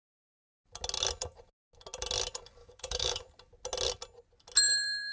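Outro sound logo: four short, noisy, mechanical-sounding bursts about a second apart, then a single bright bell-like ding that rings out slowly.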